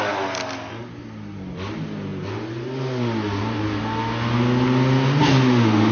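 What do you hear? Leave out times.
Fiat 126 slalom race car's engine revving hard, the note climbing and falling again and again as the driver accelerates, shifts and lifts between the cones.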